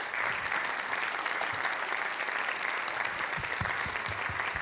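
Audience applauding: a steady, dense clapping from a seated crowd in a hall.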